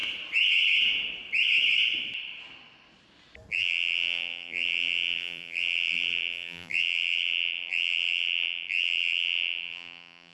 Sound effects > Other mechanisms, engines, machines
Alarm indoors 01
I recorded the smoke alarm inside my high school. High ceiling.
alarm, emergency, siren, smoke-detector, warning